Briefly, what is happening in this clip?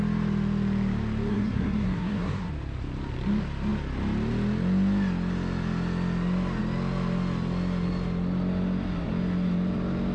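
Single-cylinder ATV engine running under load through mud, the revs dropping and picking up again several times as the throttle is worked.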